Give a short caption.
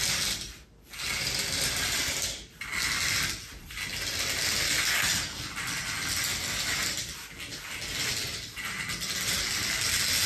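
A small motorised toy kart running across a hard floor, its little motor and gears whirring and its plastic wheels rattling. It moves only forwards and backwards, in several runs with brief stops between them.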